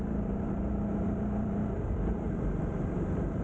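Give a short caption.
TVS Apache RR 310's single-cylinder engine running as the motorcycle is ridden, its pitch rising and falling with the throttle several times, over a steady rush of road and wind noise.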